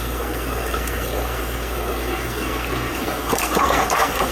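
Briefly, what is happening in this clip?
Aquarium water splashing as a hand works a cichlid in the water.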